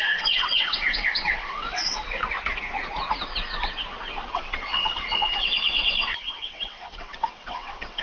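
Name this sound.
birdsong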